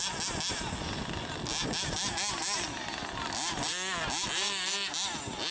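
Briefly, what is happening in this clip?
Small two-stroke gasoline engines of HPI Baja RC buggies revving up and down again and again.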